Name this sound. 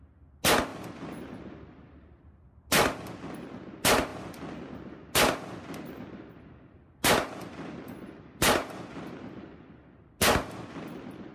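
rifle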